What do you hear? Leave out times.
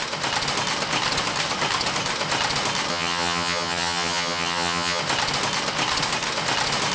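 Rhythmic mechanical clatter of running machinery, a fast, even beat that grows gradually louder.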